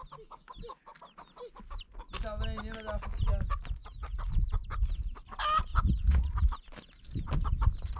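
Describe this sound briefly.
Chickens clucking and calling over and over, with a low rumble coming and going beneath them.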